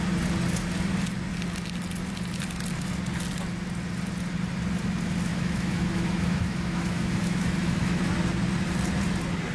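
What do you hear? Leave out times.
Steady hum of a parked Boeing 787's cabin air system: a constant low drone under an even rush of air.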